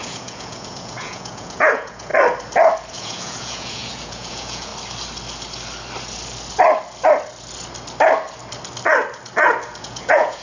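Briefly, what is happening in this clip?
Australian shepherd barking at a lawn sprinkler in short volleys of one to four barks.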